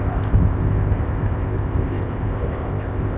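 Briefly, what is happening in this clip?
Steady outdoor background noise, a low rumble with scattered faint clicks and ticks.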